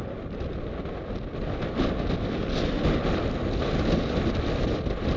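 Loud, steady wind rush buffeting the microphone of a camera riding on a mountain bike descending fast on a paved road.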